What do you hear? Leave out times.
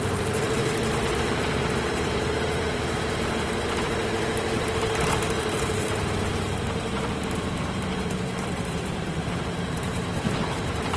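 Isuzu Cubic KC-LV380L city bus's V8 engine running under way, heard from inside the bus.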